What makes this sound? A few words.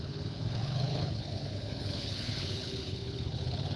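motorcycle engine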